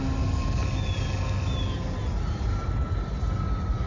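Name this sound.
model airplane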